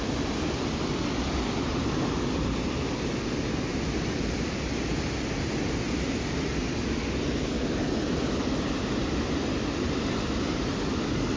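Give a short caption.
Merced River whitewater rushing below the trail as a steady, unbroken noise.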